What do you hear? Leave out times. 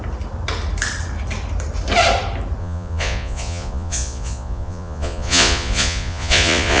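Vinyl wrap film and its backing paper rustling and crinkling as they are handled, peeled and pressed onto a car's rear spoiler, with scattered small clicks and scrapes.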